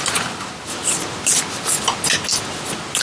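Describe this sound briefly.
Oracle cards being shuffled and handled: faint, irregular clicks and rustles of card stock, many of them throughout.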